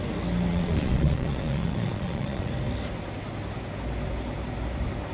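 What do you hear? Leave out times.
Air spray gun hissing as it sprays paint onto a motorcycle fairing.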